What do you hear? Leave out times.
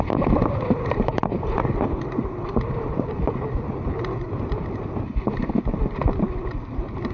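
Mountain bike ridden fast over a dirt forest trail, heard from a rider-mounted camera: steady wind rush on the microphone and tyres on dirt and leaves, with frequent knocks and rattles from the bike as it hits bumps.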